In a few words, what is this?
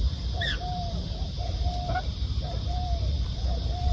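lorikeet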